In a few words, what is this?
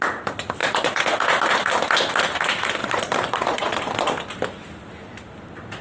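clapping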